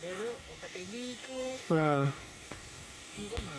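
Men's voices: quiet talk, then one short, louder vocal sound a little after one and a half seconds in.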